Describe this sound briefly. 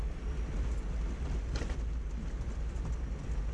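Vehicle driving along a sandy dirt track: a steady low rumble of engine and tyres, with scattered knocks and rattles from bumps in the track.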